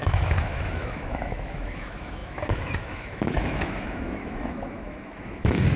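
Aerial firework shells bursting overhead: about five sharp bangs at uneven intervals, the loudest about a second before the end.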